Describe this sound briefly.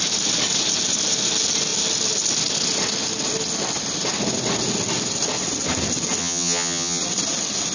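Submerged-arc welding head on a column-and-boom welding manipulator running along a flux-covered seam: a steady loud hiss with a low machine hum and a few scattered sharp clicks.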